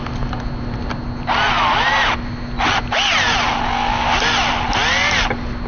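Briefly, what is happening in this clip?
A drill fitted with a nut driver is tightening the screws of hose clamps. The motor whines in about four short runs, each rising in pitch as it spins up, and in some runs the pitch sags and recovers as the clamp screw takes up load.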